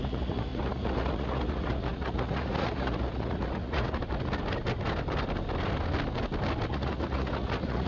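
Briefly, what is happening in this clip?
Wind rushing over the microphone on a moving motorcycle at road speed, with the motorcycle's engine running underneath; the rush stays steady throughout.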